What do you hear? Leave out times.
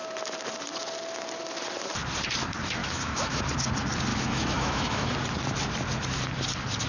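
A crayon rubbed in quick, scratchy strokes over paper taped to a gravestone's carved face.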